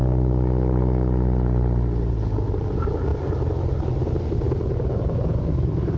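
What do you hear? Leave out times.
Single-engine propeller plane's piston engine droning.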